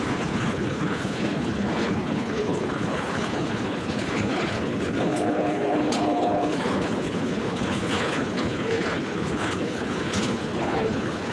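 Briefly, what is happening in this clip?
Long string of loaded oil tank cars rolling slowly past with a steady rumble and clicking wheels over the rail joints.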